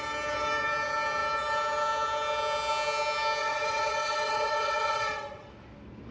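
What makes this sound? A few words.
train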